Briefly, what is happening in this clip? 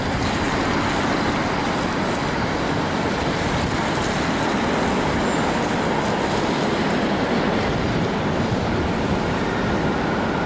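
Melbourne trams running on street track: a continuous rumble of wheels on rail.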